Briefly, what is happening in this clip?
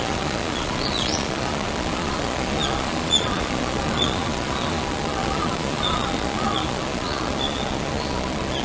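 Small birds chirping: many short, high calls scattered irregularly over a steady outdoor background hiss.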